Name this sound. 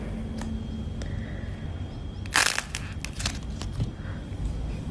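slime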